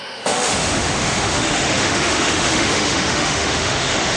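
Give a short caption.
Slowed-down crash of a train smashing into a people-carrier car at high speed.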